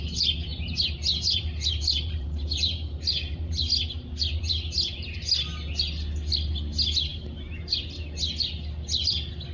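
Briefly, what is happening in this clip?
Fledgling American robin begging for food.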